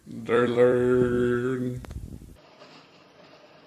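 A man's voice holds one long, steady low note, a sustained sung or hummed vowel, fading out about two seconds in; after that only faint room tone.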